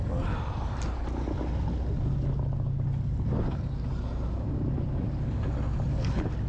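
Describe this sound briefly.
Sportfishing boat's engine running steadily, with wind on the microphone and a few light knocks.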